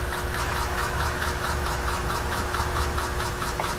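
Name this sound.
model steam engine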